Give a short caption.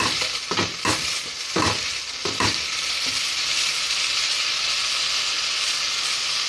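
Chopped onions and garlic sizzling in butter and oil in an aluminium pot.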